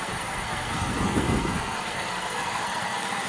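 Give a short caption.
Honda Africa Twin CRF1000L's parallel-twin engine idling in stop-and-go traffic.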